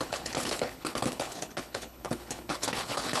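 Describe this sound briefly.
Popcorn kernels popping rapidly inside a Jiffy Pop foil pan on an electric stove burner, a dense crackle of pops with a few brief lulls, while the foil top swells into a dome.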